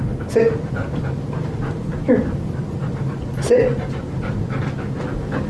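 A Siberian husky panting steadily, with short sounds falling in pitch about half a second in and again about two seconds in.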